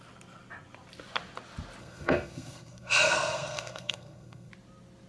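A person breathing in the scent of two candles held together: one long, breathy breath lasting about a second, starting a little after two and a half seconds in. Just before it there is a single sharp click, the loudest sound here, with a few faint ticks around it.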